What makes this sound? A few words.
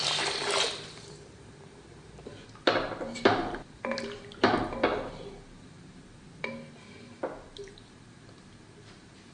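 sizzling food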